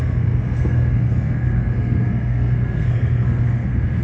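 A steady low hum of background noise, with no distinct event.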